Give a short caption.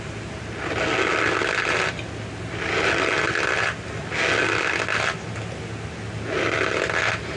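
Chewing a mouthful of cornstarch.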